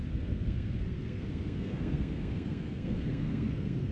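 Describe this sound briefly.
Wind buffeting the microphone: a steady, deep rumble of noise with no break through the whole stretch.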